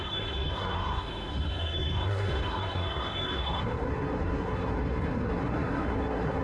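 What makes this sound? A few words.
horn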